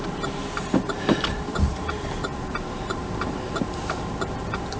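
Car turn-signal indicator ticking steadily, about three ticks a second, over a low in-cabin hum, with a few soft knocks about a second in.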